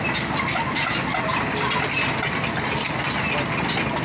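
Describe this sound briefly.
Small crawler excavator's diesel engine running as the machine travels on its tracks, with irregular clanks and clicks from the undercarriage over the steady engine noise.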